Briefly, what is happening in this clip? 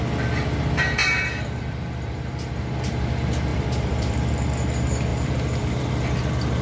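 Heavy construction machinery running steadily, with a few sharp metallic clanks and knocks scattered through.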